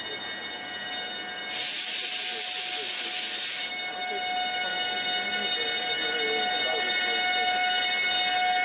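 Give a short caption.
A DRS Class 88 locomotive passing with a train of car-carrier wagons.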